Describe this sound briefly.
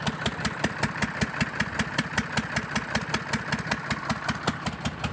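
Zetor diesel tractor engine idling with an even, rhythmic clatter.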